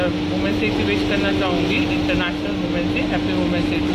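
A woman talking, with a steady low mechanical hum beneath her voice.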